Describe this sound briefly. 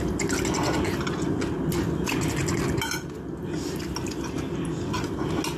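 Spoons and forks clinking and scraping against a shared dinner plate while people eat, with scattered light clicks.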